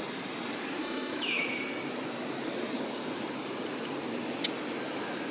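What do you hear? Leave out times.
Outdoor ambience.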